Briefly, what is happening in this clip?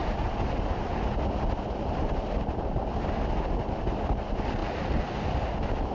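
Honda CB600F Hornet motorcycle cruising at motorway speed, about 130 km/h: heavy wind noise on the microphone over a steady engine and tyre drone, with no change in pace.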